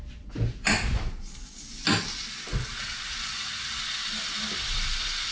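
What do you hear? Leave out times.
Food sizzling in a frying pan, with occasional sharp clinks of a utensil against the pan as it is stirred.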